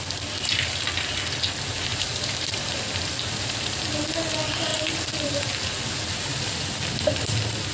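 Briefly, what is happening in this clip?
Batter-coated raw banana and potato slices deep-frying in hot oil in a clay pot: a steady sizzle with scattered sharp pops and crackles.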